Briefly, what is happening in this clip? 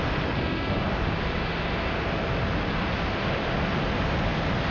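Loud, steady wind rush over an airborne camera, with the faint steady hum of a model aircraft's motor underneath.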